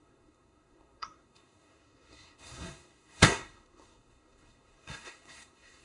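Light clink against a stainless steel bowl with a short ring about a second in, then a few knocks and bumps on a high-chair tray, the loudest about halfway through.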